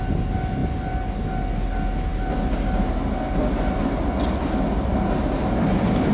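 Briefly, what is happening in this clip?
Taiwan Railway R60 diesel locomotive hauling a coal train, approaching and passing close on a steel girder bridge.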